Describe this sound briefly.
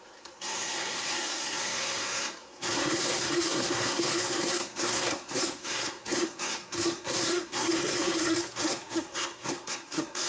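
Calcomp 565 drum plotter drawing, its stepping motors driving the drum and pen carriage with a steady buzzing tone broken by many short stops and restarts.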